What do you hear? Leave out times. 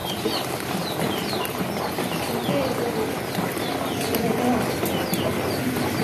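Birds chirping: short, high, falling peeps, often in quick pairs or runs, repeating throughout over a steady low hiss.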